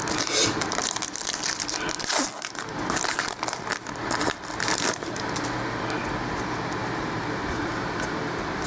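A trading-card pack wrapper crinkling and tearing as it is opened, for about five seconds, then only a steady low hum.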